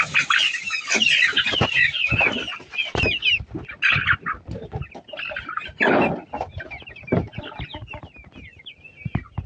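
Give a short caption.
A cage of young chickens chirping and peeping busily as feed is poured into their trough, with scattered knocks and rattles.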